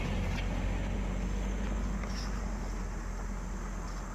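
An engine running steadily with a low, even hum, gradually getting quieter.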